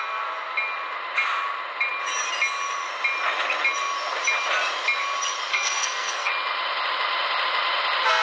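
Onboard sound system of an MTH HO-scale GE ES44AC model locomotive playing its departure sounds through the model's small speaker. A short horn blast comes at the start and another about eight seconds in. In between, the diesel engine runs and the bell rings about twice a second, stopping about six seconds in.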